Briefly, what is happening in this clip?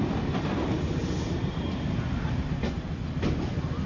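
Tokyu 8500-series electric commuter train pulling into the station, a steady heavy rumble with wheels clicking over rail joints and points.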